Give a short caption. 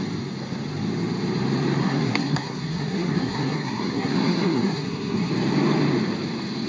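1989 Range Rover's engine running at low speed under load.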